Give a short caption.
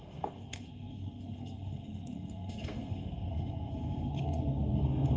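Handling sounds of small parts being picked up at a repair bench.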